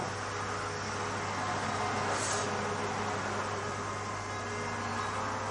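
A pause without speech: a steady low background hum with faint room noise. There is a brief faint sound just after the start.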